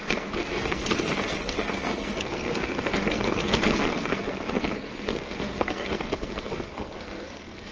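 Trek Fuel EX 5 mountain bike rolling fast over a rough dirt trail: a steady rush of tyre noise full of small knocks and rattles, loudest about three and a half seconds in.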